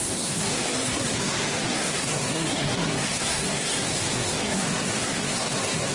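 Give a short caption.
Loud, steady noise of machinery on a forging shop floor, an even rushing din with no separate hammer blows standing out.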